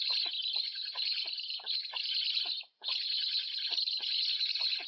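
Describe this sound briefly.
Young black storks begging for food at the nest: a loud, hoarse, high squealing that runs almost without a break, with a few short pauses for breath.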